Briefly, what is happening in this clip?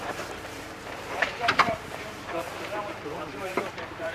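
Rifle and machine-gun fire.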